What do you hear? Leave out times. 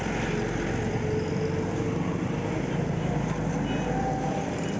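Street traffic noise: a steady engine rumble from motorcycles and other vehicles moving along a road.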